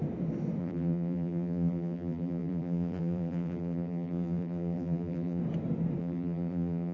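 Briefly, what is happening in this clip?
Airliner cabin noise: the steady low drone of the jet engines while the plane taxis on the ground, heard from inside the cabin.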